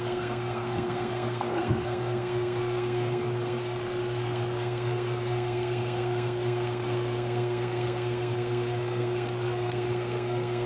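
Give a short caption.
Grizzly G1007 mill-drill running with a steady hum while a twist drill bores into a 6061 aluminum bar held in the vise, with a few faint ticks.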